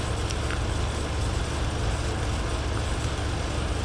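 Steady low hum with a faint even hiss: background room noise picked up by the microphone.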